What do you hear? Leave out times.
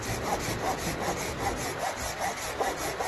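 Hand saw cutting wood with even, rhythmic back-and-forth strokes.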